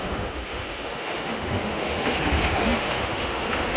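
Small sea waves washing over shallow sandy water at the shoreline, a steady wash that grows slowly louder.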